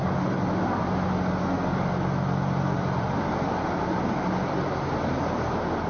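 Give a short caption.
KiHa 85 series diesel railcar train pulling out along the platform.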